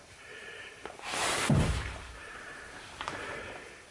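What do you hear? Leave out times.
A man breathing heavily in a small room.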